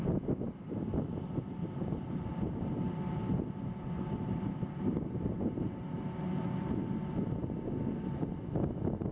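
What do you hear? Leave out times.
Loud, steady machine noise of an ag plane being loaded from a tender truck's auger.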